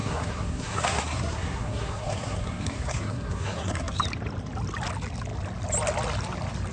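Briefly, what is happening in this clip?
Supercharged drag boat engines idling on the water, a steady low rumble.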